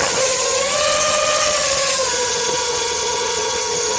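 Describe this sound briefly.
An FPV quadcopter's brushless motors and propellers whine at a steady pitch, heard from the drone's own camera.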